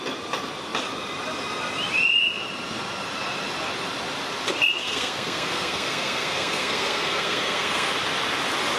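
New Tohoku Shinkansen car rolling slowly on its steel wheels over the level crossing and on along the street track, a steady rumble, with two short high wheel squeals about two and four and a half seconds in.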